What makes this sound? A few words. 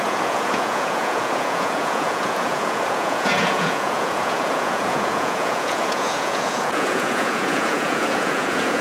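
river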